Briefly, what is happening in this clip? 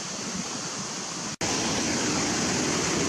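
Steady rush of fast-flowing water, in three stretches cut together.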